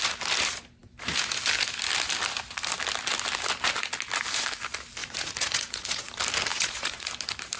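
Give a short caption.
Brown kraft paper bags being handled, slid and folded on a wooden table: paper rustling and crinkling in bursts.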